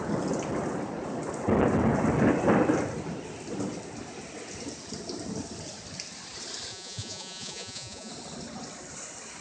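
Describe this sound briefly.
Thunder with steady rain falling.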